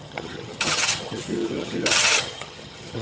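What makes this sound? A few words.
camera shutter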